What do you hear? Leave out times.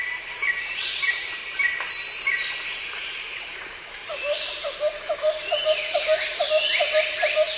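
A chorus of birds singing, with many overlapping chirps, falling whistled sweeps and repeated short notes.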